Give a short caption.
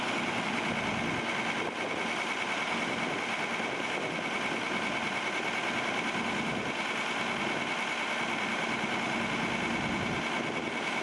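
Ford 7.8L inline-six diesel engine of a 1991 Ford F700 truck idling steadily, with a constant high whine over the engine noise.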